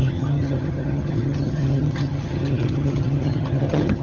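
Street background noise: a steady low engine hum under faint, indistinct voices.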